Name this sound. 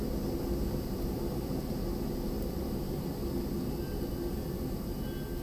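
wind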